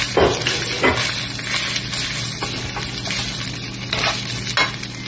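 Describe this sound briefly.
Cooked rice and vegetables being stir-fried in oil in a nonstick pan.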